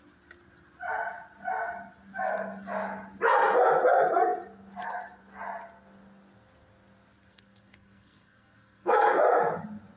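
Dogs barking in a shelter kennel block: a run of separate barks, a louder flurry of overlapping barks, a pause, then another loud burst near the end.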